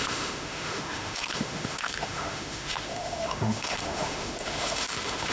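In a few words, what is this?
water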